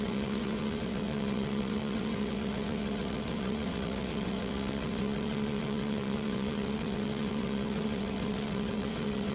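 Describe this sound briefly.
Single-stage Toro Snow Commander snowblower's two-stroke engine running steadily.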